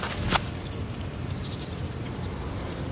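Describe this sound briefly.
Small birds chirping and twittering in quick repeated runs over a steady low outdoor hiss.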